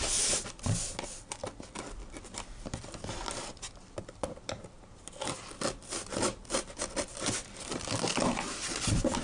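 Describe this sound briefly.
A folding knife's blade cuts and scrapes along packing tape on a cardboard box, with irregular rasping and tearing strokes.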